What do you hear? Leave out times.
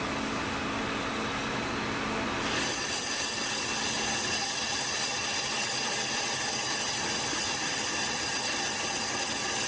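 CNC vertical lathe turning a cast-iron brake workpiece: a steady machine hum.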